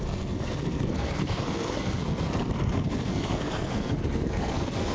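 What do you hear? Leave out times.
Strong wind blowing over the microphone, a loud, steady rushing noise with no let-up.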